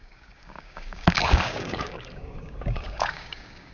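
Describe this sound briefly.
Ocean surf washing over a camera held at the water's surface: a steady watery hiss broken by about five loud surges of rushing, splashing water as waves pass over and the camera goes under.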